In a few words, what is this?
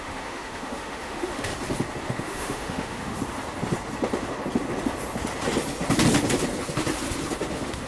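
train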